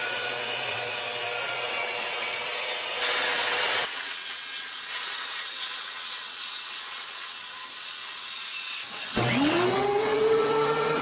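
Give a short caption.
DeWalt benchtop thickness planer running and planing a board.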